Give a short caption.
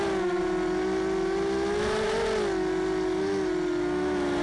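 ZMR250 racing quadcopter's brushless motors and propellers whining in flight, heard from a camera mounted on the craft.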